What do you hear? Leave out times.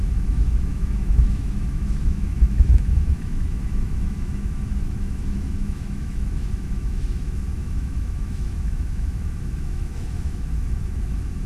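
Steady low rumble with a faint steady hum, the machinery and ventilation noise of a cruise ship's interior.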